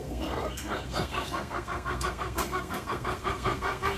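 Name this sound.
panting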